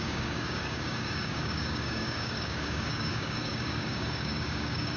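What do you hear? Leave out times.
Steady mechanical hum and hiss with a thin, high-pitched whine over it.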